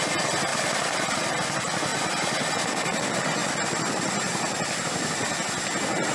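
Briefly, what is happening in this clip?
RAF Chinook tandem-rotor helicopter hovering with underslung loads: a steady, rapid beat from its two rotors, with a thin high whine over it.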